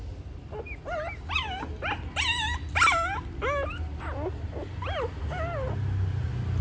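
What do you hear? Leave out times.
Newborn puppies whimpering: about a dozen short, high, squeaky cries that rise and fall in pitch, coming quickly one after another.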